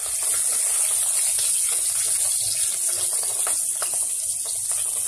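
Fish pieces sizzling in hot oil in a kadai: a steady high hiss with a few sharp crackles as a spatula turns them to fry on every side.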